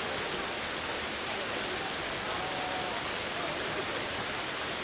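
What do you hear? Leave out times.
Steady rushing water: an even, unbroken hiss.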